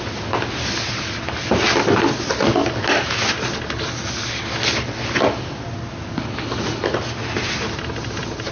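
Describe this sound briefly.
Cardboard retail box handled with knit-gloved hands: scattered taps, knocks and short scraping rustles as the box is turned over and its inner box is slid out of the outer sleeve.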